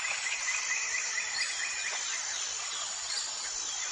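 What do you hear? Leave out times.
Forest ambience: insects keep up a steady high, pulsing drone while birds call.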